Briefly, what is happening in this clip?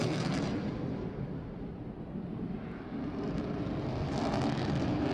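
Loud jet roar of a Eurofighter Typhoon's two EJ200 turbofan engines at high display power.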